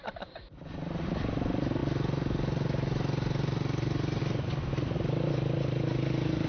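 GPX Gentleman 200 custom chopper's single-cylinder engine running at a steady pitch as the bike rides along. It starts abruptly about half a second in.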